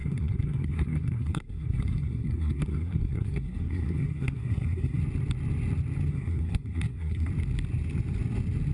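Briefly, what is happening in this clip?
Mountain bike rolling on a gravel road, heard through a camera mounted by the front wheel: a steady low rumble of tyre noise and wind on the microphone, with a few sharp knocks from bumps along the way.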